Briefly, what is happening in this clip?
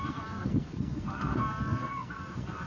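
Geese honking: many short, repeated calls in quick runs, over a low irregular rumble.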